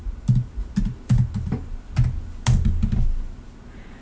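Computer keyboard typing: an uneven run of about nine keystrokes, stopping a little after three seconds in.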